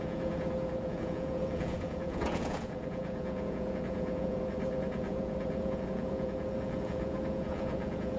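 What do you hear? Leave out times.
Inside the cabin of a Volvo B7LA Wright StreetCar articulated bus under way: diesel engine and road noise with a steady high whine.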